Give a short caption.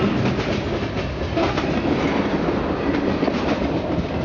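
Freight train rolling past close by, with autorack and covered hopper cars going by: a steady rumble of steel wheels on the rails with repeated clickety-clack clatter.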